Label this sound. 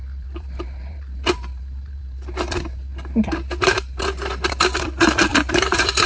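tumbler lid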